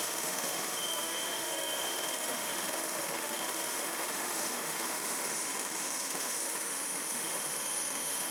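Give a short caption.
A machine tool runs steadily as it takes a light surfacing cut across the aluminium cylinder head of a 2005 Harley-Davidson Sportster XL1200, truing the warped head flat.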